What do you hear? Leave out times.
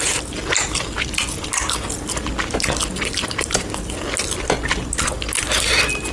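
A person eating close to the microphone: steady chewing with many sharp, wet mouth clicks and a few louder crunching bites.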